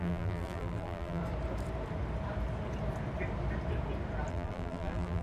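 Running noise of a passenger train heard inside the car: a steady low rumble with a constant hum and a few faint clicks.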